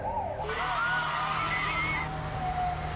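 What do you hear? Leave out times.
Sirens wailing in fast up-and-down sweeps.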